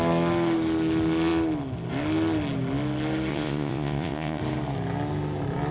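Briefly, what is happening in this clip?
Radio-controlled aerobatic model plane's motor and propeller running, its pitch rising and falling many times as it flies manoeuvres.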